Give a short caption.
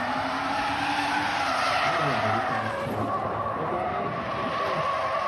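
Drift car engines, hers a BMW E36, revving up and down on and off the throttle, with long continuous tyre squeal as two cars slide in tandem.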